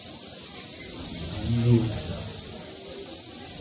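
Rattlesnakes rattling: a continuous high, hissing buzz that holds steady without a break.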